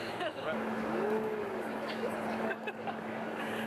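People's voices and laughter over steady wind and motor noise on an open tour boat. A steady low hum sets in under a second in.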